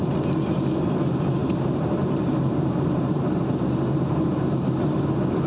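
Steady engine and road noise heard from inside a moving car's cabin, a low, even drone.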